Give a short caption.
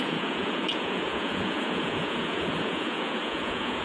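Steady, even background hiss.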